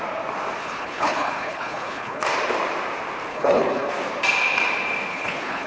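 Ice hockey pucks and sticks striking the ice and boards in a series of sharp knocks, the loudest about halfway through, over a steady wash of skates on ice. A brief high ringing tone follows one of the later knocks.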